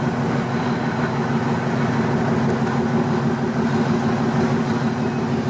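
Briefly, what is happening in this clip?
Heavy engine running steadily, an even low drone that does not rise or fall.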